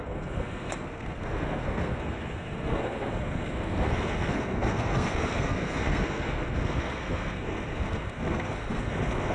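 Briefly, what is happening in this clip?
Wind buffeting the microphone of a bonnet-mounted camera on a car driving fast over a rutted dirt track, over the rumble of the car and its tyres, with a few sharp knocks from the bumpy ground.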